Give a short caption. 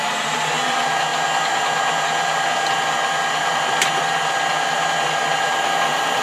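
Metal lathe starting up and running steadily under a roughing cut with a high-speed-steel tool, with a steady whine throughout.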